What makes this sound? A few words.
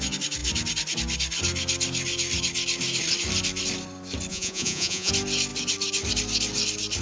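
food scraping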